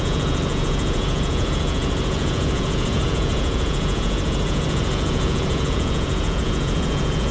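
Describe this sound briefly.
Helicopter in flight: loud, steady engine and rotor noise, with a faint high whine above the drone.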